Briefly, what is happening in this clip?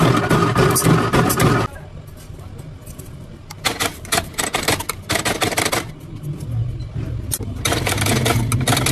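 Factory machinery in turn.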